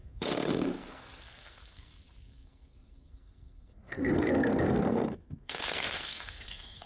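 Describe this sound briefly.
Glass bottles smashing one after another in a series of a dozen or so crashes.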